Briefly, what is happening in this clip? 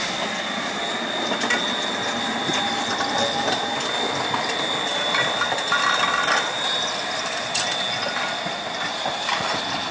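PCC streetcar rolling slowly along the track, with irregular clicks and knocks of wheels and running gear and a steady high-pitched whine that lasts nearly the whole time.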